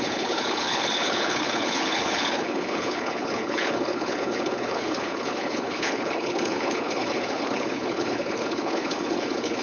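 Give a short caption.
Drill press running steadily, its bit grinding into a ferrocerium rod.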